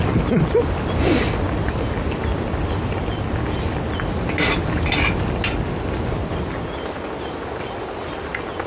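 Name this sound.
spoon and pot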